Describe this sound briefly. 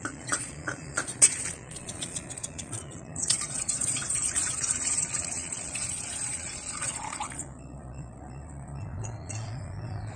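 Wine poured from a glass bottle into a stainless steel bowl.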